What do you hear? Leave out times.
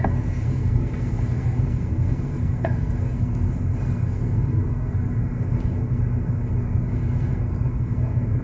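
A spatula scraping and clicking against the sides of an aluminium pressure cooker as onions and ginger-garlic paste are stirred and fried, with scattered light taps and one sharper knock late on. Under it runs a steady low hum.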